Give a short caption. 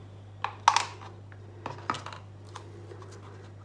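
Irregular light clicks and taps, about a dozen, from handling the plastic paint cup and sink strainer while readying an acrylic pour.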